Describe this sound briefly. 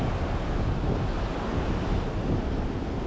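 Sea surf washing on the shore, with wind buffeting the microphone as a steady low rumble.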